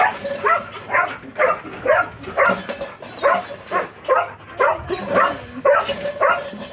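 Dog barking over and over in short yelping barks, about two a second, without a break.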